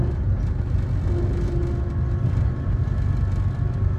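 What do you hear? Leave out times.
Sengkang LRT train running, heard from inside the car: a steady low rumble, with several steady whining tones above it.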